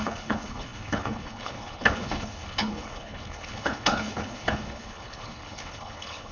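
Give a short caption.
Chicken masala with tomato paste and green chillies sizzling in oil in a pan while it is stirred, the utensil scraping and knocking against the pan at irregular intervals over a steady frying hiss.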